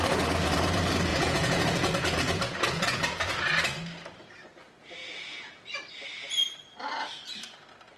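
A Vedeneyev M14P nine-cylinder radial engine running on a test stand, with a fast, even firing pulse. It shuts down about three and a half seconds in and the loud running cuts off. Faint short chirps and squeaks follow.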